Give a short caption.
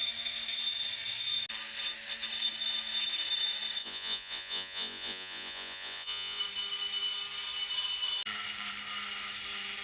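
Small pen-style rotary tool running at high speed, its bit grinding and cleaning the metal body of a meat grinder.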